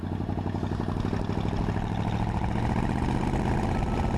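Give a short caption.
Yamaha Royal Star XVZ1300's V4 engine under way, the note climbing in pitch as it accelerates through the gears.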